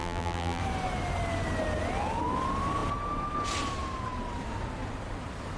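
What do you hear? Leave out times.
Ambulance siren wailing.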